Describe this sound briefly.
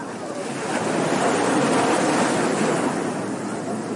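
Waves breaking on a beach, the surf swelling and ebbing.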